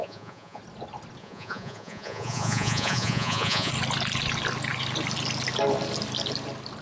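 Mercury outboard motor pushing a small aluminium boat away at low speed: a steady low engine hum with the churning hiss of prop wash, swelling about two seconds in. A single sharp knock about five and a half seconds in.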